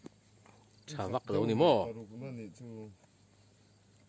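A person's voice for about two seconds in the middle, rising and falling in pitch, after a few soft clicks near the start.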